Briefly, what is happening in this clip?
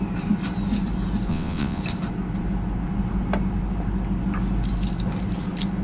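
Lemon halves squeezed by hand over a glass bowl of raw fish, juice dripping in with scattered small wet clicks. A steady low hum runs underneath.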